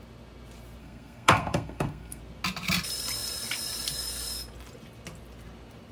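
A few sharp knocks in a kitchen sink, then the kitchen tap running for about a second and a half as hands are rinsed under it, and it shuts off abruptly.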